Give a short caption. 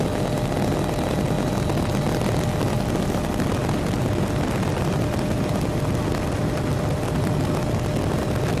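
Helicopter in flight with the doors off: a loud, steady rush of wind and rotor and engine noise in the open cabin.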